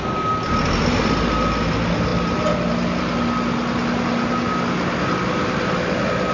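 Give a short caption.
2000 Peterbilt garbage truck's diesel engine running under load as its hydraulics tip the Amrep side-loader body to dump, the engine speed stepping up and down several times.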